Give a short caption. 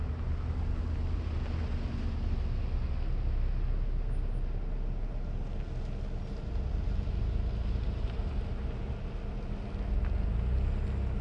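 Steady motor-vehicle noise: a low running drone with faint steady hum tones, swelling now and then.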